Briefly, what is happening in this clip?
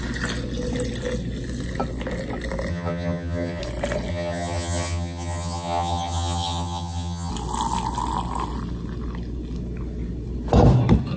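Blended watermelon juice poured from a glass measuring jug into a glass pitcher of ice, the pouring sound rising steadily in pitch as the pitcher fills.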